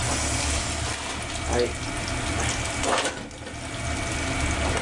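Steady rushing water noise over a low hum, with a couple of light clicks partway through.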